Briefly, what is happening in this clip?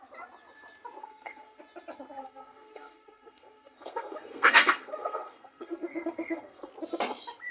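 Chickens, hens and a rooster, clucking in short, repeated bursts.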